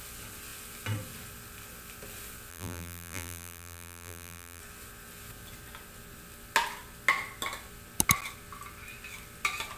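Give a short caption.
Onions, green chili and fried tofu stir-frying in oil in a nonstick wok: a steady sizzle with scattered knocks and scrapes of a spatula against the pan.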